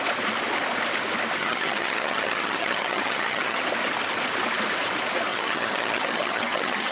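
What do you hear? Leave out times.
Stream water flowing in a steady, even rush with no breaks or changes.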